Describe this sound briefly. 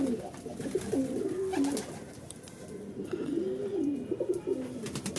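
Several domestic pigeons cooing, their wavering low coos overlapping one another without a break.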